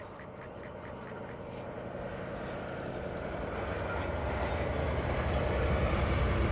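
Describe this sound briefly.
DE15 Russell-type snowplow diesel locomotive passing while plowing.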